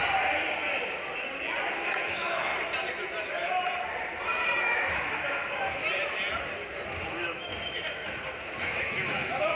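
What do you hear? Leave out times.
Basketball bouncing on a hardwood gym court.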